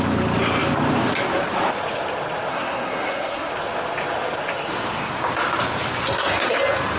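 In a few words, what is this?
wok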